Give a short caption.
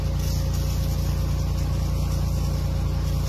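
Tractor engine running at a steady speed, unchanging throughout.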